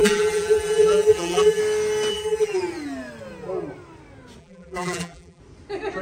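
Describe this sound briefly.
Shop vacuum's motor switched on, spinning up within a moment to a steady high whine.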